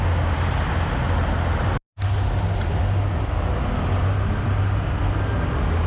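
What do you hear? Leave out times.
Big-rig diesel engines idling, a steady low rumble.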